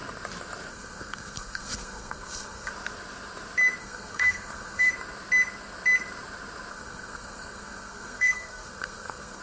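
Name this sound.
microwave oven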